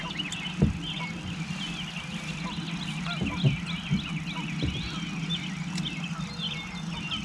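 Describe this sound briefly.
Birds chattering and singing in a continuous jumble of short, quick high notes, over a low steady hum.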